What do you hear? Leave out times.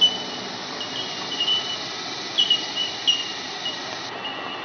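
Ford Ranger ute's engine pulling up a steep, rutted dirt climb, growing fainter as it moves away over the crest. Short high chirps sound over it again and again.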